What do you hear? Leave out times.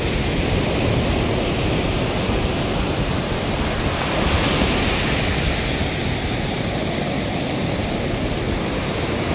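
Sea surf washing onto a sandy beach.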